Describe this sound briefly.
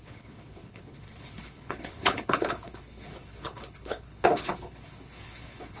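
Handling noises at a table.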